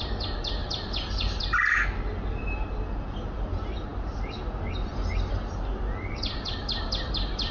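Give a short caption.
Birds calling.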